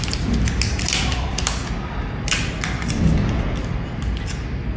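Small white paper wrapper of a replacement protective lens crinkling as it is peeled open by hand, with a few sharp crackles, the clearest about a second in and about two and a half seconds in.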